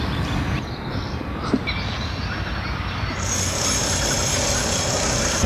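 Outdoor background ambience with a low steady rumble and a single click early on; about halfway through, a steady high-pitched trill joins in and stops just before the end.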